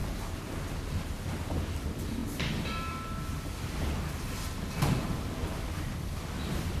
mystery sound from dance workshop